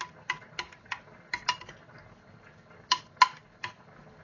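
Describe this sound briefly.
A spoon clinking against a bowl while stirring yogurt with crushed garlic.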